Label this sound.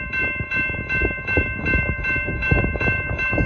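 crossing bell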